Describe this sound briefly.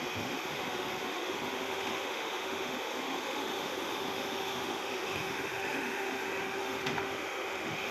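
Terex backhoe loader's diesel engine running steadily as its rear arm digs soil and swings loads into a tractor trolley, with a high whine that steps up and down in pitch several times as the hydraulics work.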